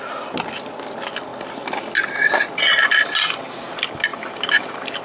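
Metal fork clinking and scraping against a dinner plate while picking up food, a few ringing clinks starting about two seconds in, most of them near the middle.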